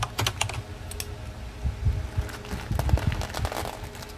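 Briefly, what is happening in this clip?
Plastic courier mailer being crumpled and torn open by hand: irregular crinkling and crackling in bunches of sharp rustles.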